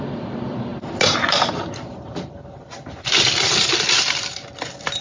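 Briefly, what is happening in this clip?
Glassware clinking against a granite countertop as a glass serving bowl and drinking glass are set down, sharp clinks coming in small clusters.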